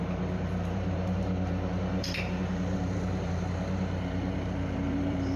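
A steady low mechanical hum with a few held tones, and a single sharp click a little under two seconds in.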